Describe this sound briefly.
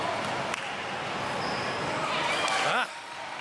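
Basketball game sound in a large gym: a ball dribbled and bouncing on the court over a steady din of player and spectator voices.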